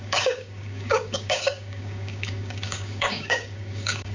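A person coughing and spluttering in several short bursts, a reaction to the burn of biting into raw horseradish, over a steady low hum.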